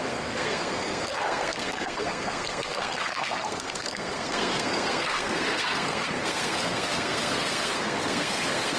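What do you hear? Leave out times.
Flowing stream water rushing steadily, with many brief louder splashes and gurgles.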